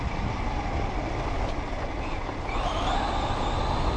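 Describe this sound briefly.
Radio-controlled car's motor and drivetrain heard from on board the car: a whine that rises and falls in pitch as it speeds up and slows. Under it is a heavy rumble from the tyres and chassis over rough ground, with a few sharp knocks.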